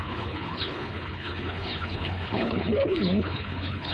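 White Madrasi pigeon cooing once, a wavering call about three seconds in, over faint short high chirps repeating every half second or so and a steady low hum.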